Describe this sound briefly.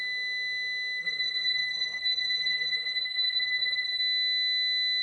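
Amprobe clamp meter's continuity beeper sounding one steady high-pitched tone, switching on suddenly as the test probes touch the subwoofer's voice-coil terminals. The tone marks a very low resistance across the probes: the two 4-ohm coils wired in parallel read just under 2 ohms.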